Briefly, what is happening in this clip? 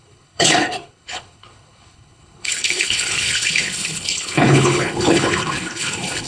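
A few sharp knocks as the rusty iron hammer head is moved about in a ceramic sink.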